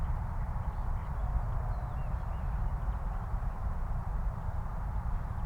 Moorlinse, Berlin Buch - near the pond, ambience
09:19 Moorlinse, Berlin Buch